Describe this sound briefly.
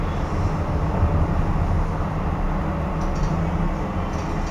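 Interior running noise of a Stadtbahn light-rail car in motion: a steady low rumble of wheels on the track, with a few faint whining tones over it.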